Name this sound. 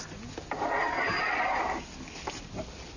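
applause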